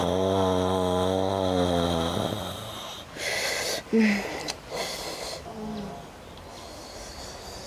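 A man snoring in his sleep: one long wavering snore lasting about three seconds, then quieter breathing with a couple of brief murmurs.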